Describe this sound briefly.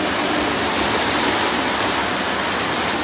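O gauge model diesel locomotive running on a test loop of track, a steady rolling hum of motor and wheels on rail that swells and fades several times as it comes round past the microphone.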